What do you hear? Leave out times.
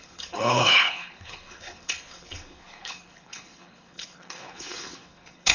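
Eating sounds: chopsticks and a metal spoon clicking against dishes and an earthenware soup bowl now and then, with chewing, as gomtang and mung bean pancake are eaten.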